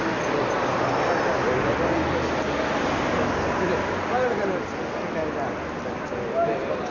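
Many people talking at once: a steady babble of overlapping voices, with no single speaker standing out.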